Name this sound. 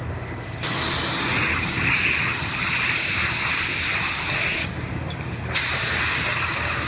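spray gun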